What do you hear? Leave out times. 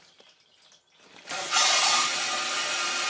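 Wet blasting (vapor honing) cabinet at work: a steady, loud hiss of compressed air driving a water and fine abrasive slurry through the blast nozzle onto an aluminum part.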